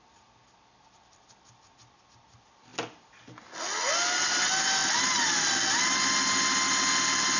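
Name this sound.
power drill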